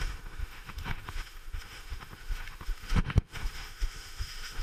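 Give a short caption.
Mountain bike riding over a rough, rocky trail: a steady low rumble with frequent knocks and rattles as the bike hits roots and rocks.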